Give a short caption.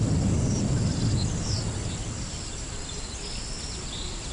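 Outdoor jungle-ruins ambience: a low wind rumble that swells and fades several times, under scattered high bird chirps and a steady high-pitched whine.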